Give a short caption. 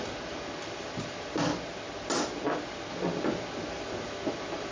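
Scattered wooden knocks and clunks as a plywood box and hand tools are handled on a workbench, a few sharp ones spaced irregularly, over a steady background hum.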